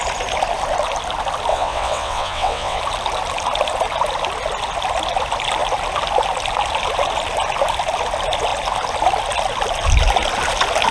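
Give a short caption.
Shallow river water running and trickling over rocks, a steady rushing hiss.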